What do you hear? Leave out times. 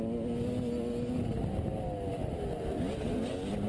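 1989 Honda CR250R's single-cylinder two-stroke engine being ridden hard on a motocross track, heard from on the bike: its pitch climbs and drops again and again as the rider works the throttle and gears.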